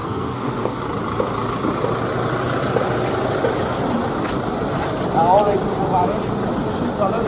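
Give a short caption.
Urban street ambience: a steady low hum of motor traffic.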